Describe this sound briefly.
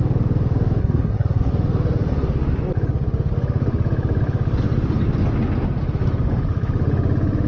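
Motorcycle engine running steadily on the move, with wind and road noise, on a rough, broken road.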